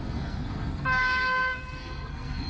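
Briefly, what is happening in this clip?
ChME3 shunting diesel locomotive approaching with a gondola train, its engine and wheels giving a steady low rumble.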